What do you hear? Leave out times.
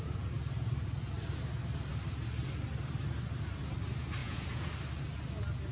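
Steady hiss over a low hum.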